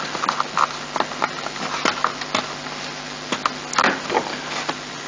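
Small cardboard knife box being handled and opened on a wooden tabletop: scattered light clicks and scrapes, with one sharper knock about three and a half seconds in.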